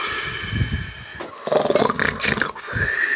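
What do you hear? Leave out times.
A rooster crowing: several drawn-out crows.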